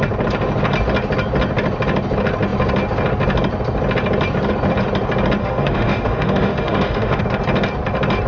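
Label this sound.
roller coaster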